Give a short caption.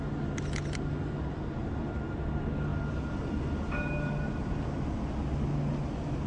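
Steady low rumble of city background noise.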